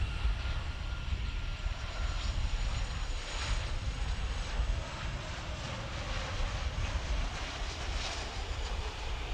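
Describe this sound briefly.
Boeing 737-800 jet engines (CFM56-7B) whining steadily on approach and landing over a heavy low rumble.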